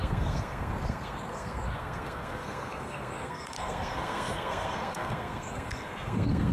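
Wind buffeting the microphone in uneven gusts, loudest near the end, with small birds chirping.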